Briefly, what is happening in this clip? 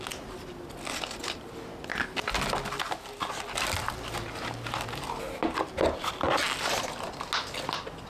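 Potting and planting handling noise: a plastic bag crinkling and coarse granules pouring and rattling into plastic planter boxes, with gloved hands rustling through potting soil and plants.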